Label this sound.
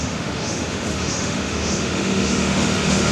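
vehicle engine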